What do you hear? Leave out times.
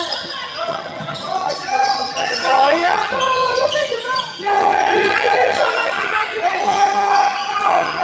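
Basketball being dribbled on a hardwood gym floor, with players and spectators calling out, all echoing in a large hall.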